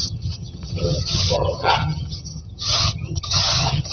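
Dry pure-cement rounds crumbling and crushing under the fingers, soft powder pouring back into the pile in short, gritty bursts with brief pauses between them.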